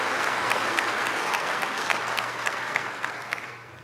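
A church congregation applauding, a dense clapping that thins and fades away over the last second or so.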